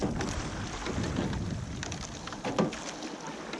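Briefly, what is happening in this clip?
Wind buffeting the microphone over water lapping and splashing around a sculling boat.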